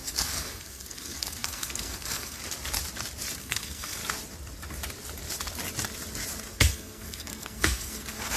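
A barefoot climber shimmying down a tree trunk: irregular rustling and scraping of clothing and skin against bark and vines, with scattered crackles and a few sharper knocks, the sharpest about six and a half seconds in.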